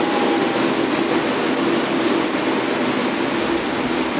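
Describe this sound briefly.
Gas-fired ribbon burner forge running with its forced-air blower.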